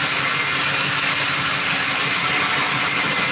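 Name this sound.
angle grinder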